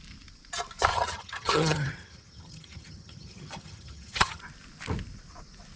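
A short animal call that falls in pitch about two seconds in, among a few scattered sharp knocks and clicks.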